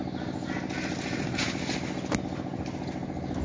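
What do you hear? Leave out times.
A steady low machine-like hum.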